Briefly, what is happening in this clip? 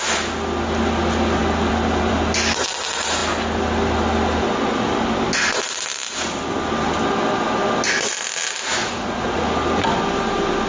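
MIG welder tack-welding sheet-steel body panels.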